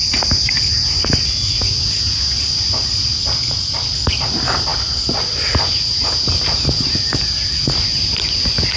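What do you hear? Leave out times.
Steady high chirring of insects over a low rumble, with scattered short clicks and knocks.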